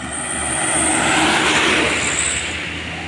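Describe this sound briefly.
Heavy diesel trucks and other road traffic passing close one after another on a highway, each pass swelling and fading with the drone of the engines.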